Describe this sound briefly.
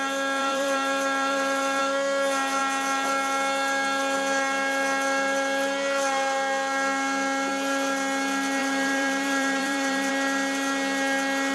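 DeWalt router spindle on a WorkBee CNC machine running at its lowest speed, about 16,000 rpm, while milling 3 mm mild steel: a steady whine at an unchanging pitch.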